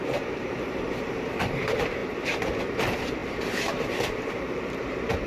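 Vinyl siding panel being worked into place by hand: scattered plastic clicks and knocks, the sharpest knock about five seconds in.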